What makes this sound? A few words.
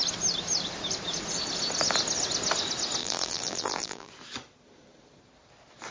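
bird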